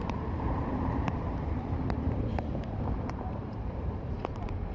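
City street traffic noise: the low, steady rumble of a waiting bus's engine, with about six sharp clicks scattered through.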